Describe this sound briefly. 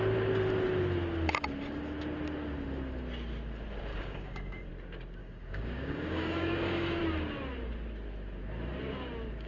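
1984 Toyota SR5 4x4 pickup's engine running while it drives off-road.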